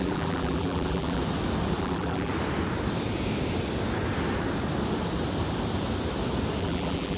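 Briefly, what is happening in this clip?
A swollen river rushing over a weir: steady, loud churning white water with no let-up.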